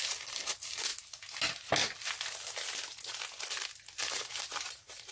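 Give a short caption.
Plastic wrapping crinkling and rustling as hands handle a rolled diamond painting kit, in irregular crackles.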